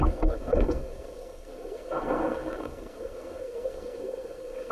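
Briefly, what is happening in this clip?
Muffled underwater sound picked up by a submerged camera.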